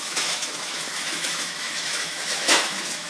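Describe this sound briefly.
HO-scale model trains running on their track: a steady light rattling hiss with scattered sharp clicks.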